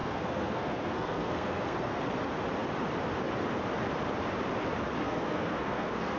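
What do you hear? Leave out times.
Whitewater rapids of a shallow rocky river rushing with a steady, dense hiss.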